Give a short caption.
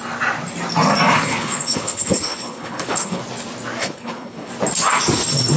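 Two dogs play-fighting over a toy.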